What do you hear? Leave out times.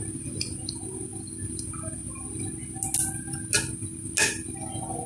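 Green cardamom pods cracked open by hand and dropped into a steel pan of water: a few faint, sharp clicks and ticks.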